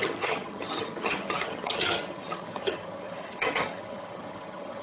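Doser of an Anfim espresso grinder being worked to drop ground coffee into a portafilter: about a dozen sharp, irregular metal and plastic clacks over the first four seconds, over a faint steady hum.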